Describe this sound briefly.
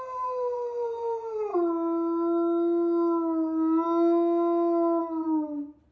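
A large white wolf-like dog howling.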